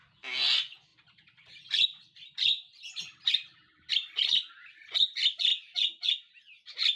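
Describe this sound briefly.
Javan myna calling.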